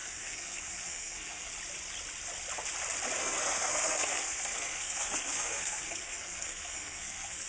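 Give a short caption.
Steady trickle of a pond fountain spout falling into the water.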